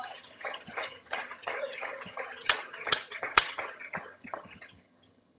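A church congregation clapping their hands, faint and scattered, with voices murmuring underneath; the claps thin out and stop about four and a half seconds in.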